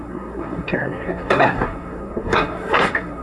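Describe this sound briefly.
A metal-framed chair pulled up and sat in.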